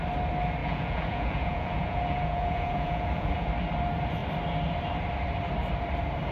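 Train running at speed, heard from inside the carriage: a steady rumble and rushing noise with a steady whine.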